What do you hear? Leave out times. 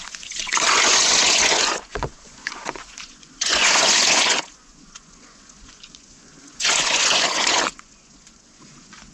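Frothy milk scooped with a metal bowl and poured back into a plastic basin, over and over.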